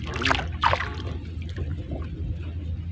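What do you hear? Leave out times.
Water trickling and dripping as a wet handline is drawn in hand over hand over the side of a wooden outrigger canoe, with small splashes and rustles, over a steady low hum.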